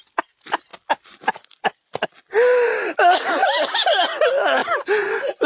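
A person panting in short, quick gasps, about three a second. About two and a half seconds in, a loud, high-pitched wordless voice takes over, wavering up and down.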